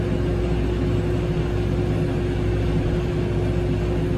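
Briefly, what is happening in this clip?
A steady low machine hum with a constant droning tone, unchanging throughout.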